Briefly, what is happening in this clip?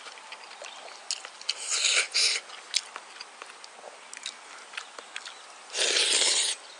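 Close-miked eating of pork gukbap: several short loud slurps of soup-soaked meat and rice, with wet chewing and many small mouth clicks and smacks between them.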